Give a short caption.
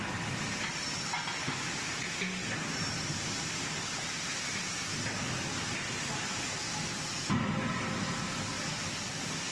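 Continuous hiss and rumble of a running hot-forging line, a hydraulic closed-die forging hammer with its heating furnace.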